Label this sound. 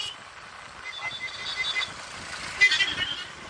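vehicle horn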